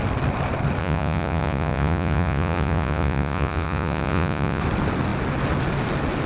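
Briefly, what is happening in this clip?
S650 hexcopter's six electric motors and propellers whirring steadily, heard through its small onboard camera's microphone along with a rush of air noise.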